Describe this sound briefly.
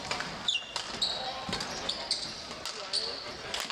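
Badminton rally on a hardwood gym floor: sharp racket strikes on the shuttlecock and short high squeaks of court shoes, with voices chattering around the hall.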